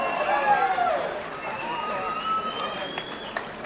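Indistinct voices of people chattering around a boxing ring, with no one speaking into the microphone, and a light patter of faint high clicks.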